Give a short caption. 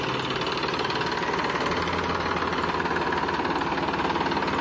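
Massey Ferguson 9500 tractor's diesel engine running steadily at low speed, test-run on its newly fitted clutch assembly.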